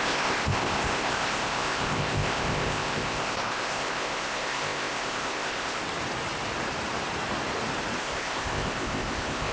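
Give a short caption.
Steady rain falling.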